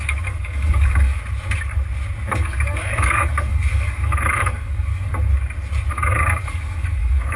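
Steady low rumble of a sportfishing boat at sea, with wind on the microphone and short hissing bursts every one to two seconds.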